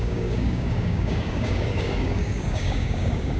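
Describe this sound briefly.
City street traffic: a steady wash of passing vehicles. It becomes louder.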